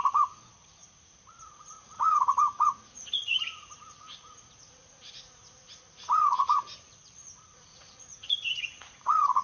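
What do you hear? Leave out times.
Wild zebra dove calling.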